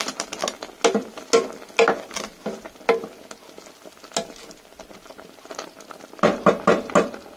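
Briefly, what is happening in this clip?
Cream sauce with chicken bubbling hard in a stainless steel pot, popping and clicking irregularly, while a wooden spoon stirs and knocks against the pot.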